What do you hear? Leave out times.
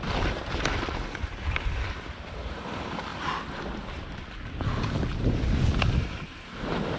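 Skis scraping and hissing over chopped-up, tracked snow through a run of turns, rising and falling in surges, with wind rumbling on the GoPro microphone.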